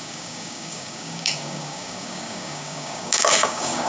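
A single sharp click about one and a half seconds in, then a quick cluster of louder clicks and knocks near the end, over a faint low hum.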